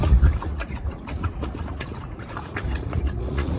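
Wolves lapping water from a metal trough: faint, irregular little clicks.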